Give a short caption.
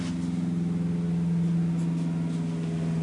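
A steady machine hum.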